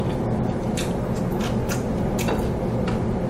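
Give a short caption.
A person chewing food close to a microphone: soft, irregular wet mouth clicks and smacks over a steady low hum.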